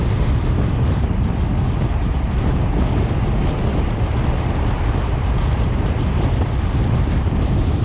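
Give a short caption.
Steady wind rush on a GoPro 7's microphone from a moving car, mostly a constant low rumble with hiss above it.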